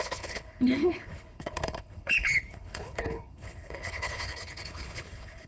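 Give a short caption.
Lutino cockatiel giving short, sharp squeaky calls.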